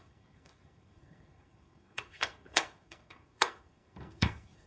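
About five short, sharp clicks and taps from craft supplies being picked up and set down on a tabletop, starting about two seconds in.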